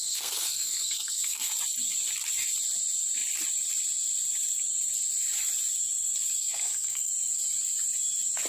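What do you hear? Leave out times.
Steady high-pitched insect chorus droning without a break in tropical forest.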